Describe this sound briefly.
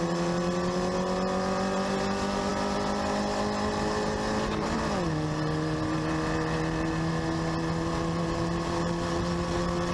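Onboard sound of a Formula Vee's Volkswagen 1600 air-cooled flat-four at racing speed, with wind and road noise.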